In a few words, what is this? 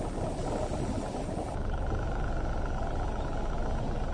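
boat engine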